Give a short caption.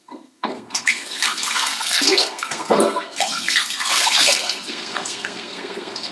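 Tap water running into a sink with splashing.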